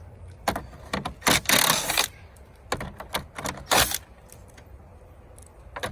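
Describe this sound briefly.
A 7 mm socket tool backing out the small screws in the back of a pickup's tow mirror housing.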